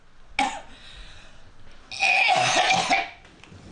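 A woman coughing hard: one short cough about half a second in, then a longer, strained cough about two seconds in.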